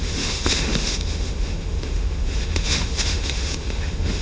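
Rustling and crinkling of a bivy bag and sleeping bag being handled and pressed flat on leaf litter, in short irregular crackles over a steady low background rumble.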